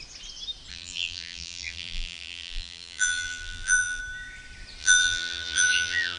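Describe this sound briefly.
Alpine pasture ambience.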